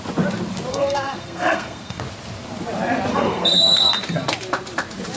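Shouting voices during a volleyball rally, with a few sharp knocks of the ball being struck, and a short, loud referee's whistle about three and a half seconds in that ends the point.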